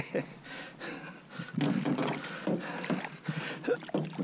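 Irregular knocks and thumps, the loudest a little under two seconds in, as a landing net holding a Murray cod is worked against the side of a boat.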